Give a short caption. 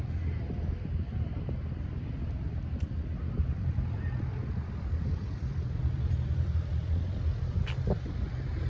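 Steady low rumble of an engine running, with a few faint knocks.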